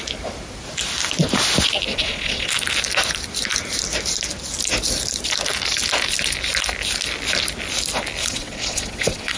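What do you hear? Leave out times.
A mother dog licking and nibbling at her newborn puppy: faint, irregular wet smacking and clicking sounds.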